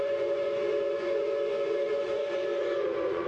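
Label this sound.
train whistle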